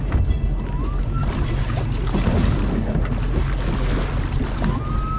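Boat at sea: a steady low engine hum with wind and water lapping. Two brief rising whistle-like tones sound, one about half a second in and one near the end.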